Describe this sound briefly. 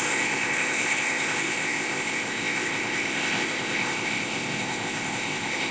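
Electric mixer grinder running steadily at full speed with its small steel dry-grinding jar, milling roasted grains, peanuts and sugar into powder.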